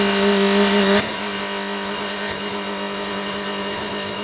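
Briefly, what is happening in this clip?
Steady electrical hum with a high whine over it on the aircraft's radio and intercom audio.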